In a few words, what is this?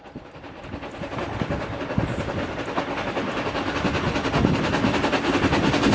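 steam locomotive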